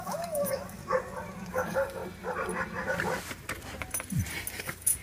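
Yellow Labrador whining softly in a series of short, high, wavering whimpers.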